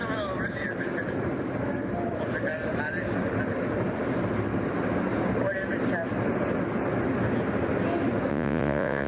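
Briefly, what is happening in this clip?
Indistinct voices from a council chamber over a steady low rumble and hiss, as picked up by a recording made off a screen.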